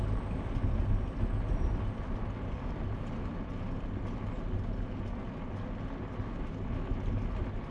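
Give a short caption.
Ride noise from a bicycle.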